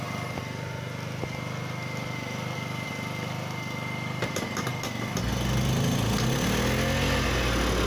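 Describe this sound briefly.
Rooftop RV air conditioner switched on at its ceiling knobs.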